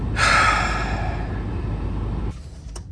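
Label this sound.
sigh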